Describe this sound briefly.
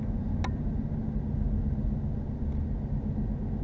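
Car driving on a country road: steady engine and road rumble with a low hum, heard from inside the car.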